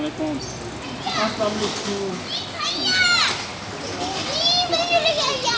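Children's voices calling and shouting while playing, high-pitched, with the loudest calls about halfway through and again near the end.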